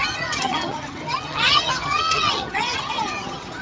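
Young girls' high voices shouting and calling out, several at once, from a passing parade float.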